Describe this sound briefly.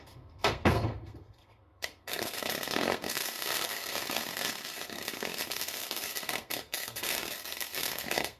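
Flux-core wire-feed welder laying weld beads, the arc crackling steadily in long runs that stop and restart abruptly a couple of times.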